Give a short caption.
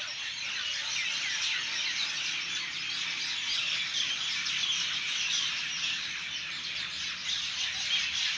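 Dense, steady chorus of many small birds chirping at once, the chirps packed too closely to pick out single calls.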